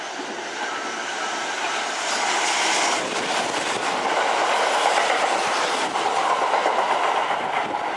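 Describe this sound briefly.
Kintetsu 12200 series limited-express electric train passing through a station at speed without stopping.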